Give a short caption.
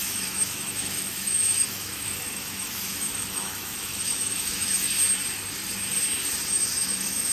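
Helicopter running steadily: an even rush of rotor and engine noise over a low, steady hum.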